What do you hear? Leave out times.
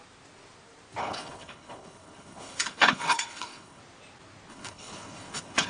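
Clinks and knocks of an aluminium camshaft oil seal retainer being handled on a workbench while a new oil seal is pushed into it by hand. They come in four short clusters.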